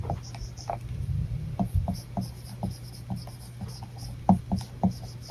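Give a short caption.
Dry-erase marker writing on a whiteboard: faint squeaks and taps of the pen tip, stroke by stroke.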